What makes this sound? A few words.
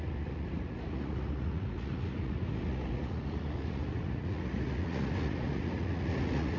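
vehicle traffic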